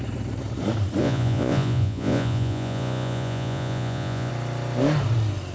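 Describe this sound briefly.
1976 Honda CB750's air-cooled SOHC inline-four running through its four exhaust pipes, just started.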